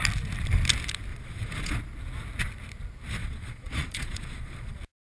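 Wind buffeting the camera's microphone, a low rumbling hiss with a few faint knocks; the sound cuts off to silence about four and a half seconds in.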